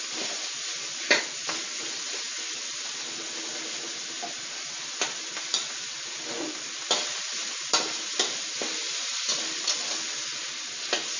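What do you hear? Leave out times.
Pork belly pieces sizzling in hot oil in a wok as their fat renders out.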